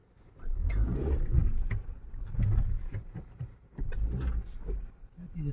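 Inside a car cabin, a car driving slowly along a rutted dirt lane, with an uneven low rumble from the road that rises about half a second in and eases off near the end.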